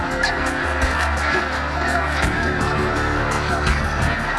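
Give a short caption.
A huge flock of snow geese calling all at once: a dense, unbroken din of overlapping honks.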